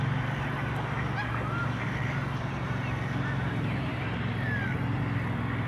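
Duck-pond ambience: a steady low hum throughout, with short, scattered high bird chirps and calls from the ducks on the water.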